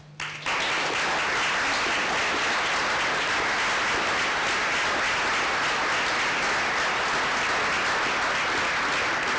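Audience applauding loudly, a dense mass of many hands clapping that breaks out under a second in and keeps on steadily.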